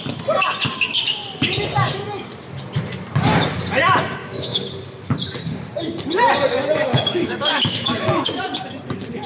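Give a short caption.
Basketball bouncing repeatedly on a hard court, with players' voices calling out throughout.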